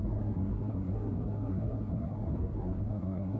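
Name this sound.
ship engine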